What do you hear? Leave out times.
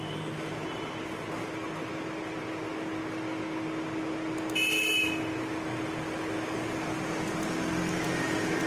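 Steady machine hum with a constant low tone. Two faint clicks.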